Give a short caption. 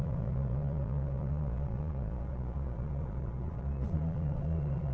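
Toyota 2JZ straight-six engine and drivetrain heard from inside the cabin while driving, running steadily with the engine note jumping abruptly to a new pitch several times as the dual-clutch gearbox changes gear, over steady road noise.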